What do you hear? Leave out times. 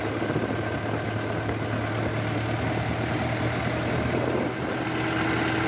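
Farm tractor's diesel engine running steadily while the tractor drives along, heard from the driver's seat.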